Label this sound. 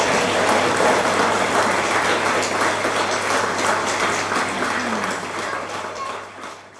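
applause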